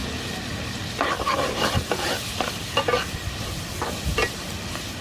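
Clam meat sizzling in a frying pan while a metal spoon stirs it, with a run of sharp scrapes and clinks of the spoon against the pan from about one to four seconds in.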